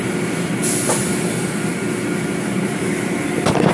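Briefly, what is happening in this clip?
Automatic tunnel car wash running: a steady machinery hum with water spraying and cloth brushes working over the vehicles.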